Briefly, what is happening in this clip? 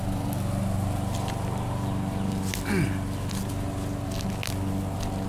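Digging in root-filled soil with a hand digging tool, with a few sharp clicks and scrapes from the tool, over a steady low mechanical hum.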